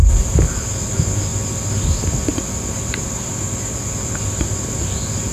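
Handling noise as a scale's power lead is picked up and plugged in: a sharp thump at the start, a smaller knock just after, then a few faint clicks, over a steady high-pitched whine.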